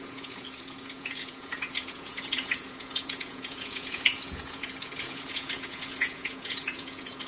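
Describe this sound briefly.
Panko-breaded saury roll deep-frying in hot oil: a steady sizzle with frequent crackles and pops.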